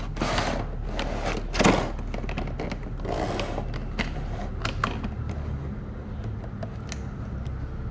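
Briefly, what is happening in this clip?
Cardboard box and clear plastic blister tray being handled: scattered clicks and a few short crinkling rustles as the tray is slid out of the box.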